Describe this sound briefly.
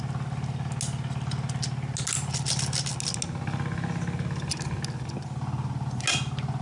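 Metal parts of an old child's bicycle being handled and fitted by hand with small tools: scattered clicks, taps and scrapes.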